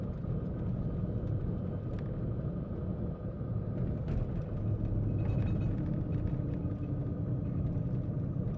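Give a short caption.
Steady running noise of a MAN concrete mixer truck heard inside the cab: diesel engine and tyre rumble at cruising speed, with a few faint clicks.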